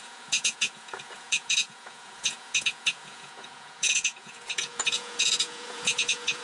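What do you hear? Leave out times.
Knife chopping on a cutting board: irregular, quick, sharp taps, often in short runs of several strokes.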